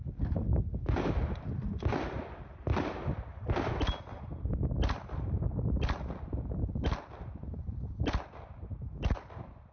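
Handgun fired about eleven times in slow, deliberate aimed fire at long range, roughly one shot a second, each crack trailing off in a short echo.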